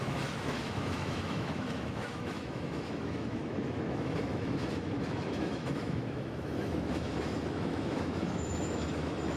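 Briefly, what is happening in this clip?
Streetcar running along street track, heard from on board: a steady rumble of steel wheels on the rails.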